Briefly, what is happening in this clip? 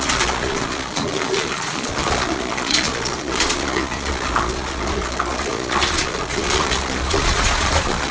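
A flock of Murzyn domestic pigeons cooing steadily, with occasional short wing flaps.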